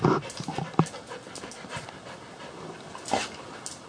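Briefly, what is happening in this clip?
An American Staffordshire terrier panting.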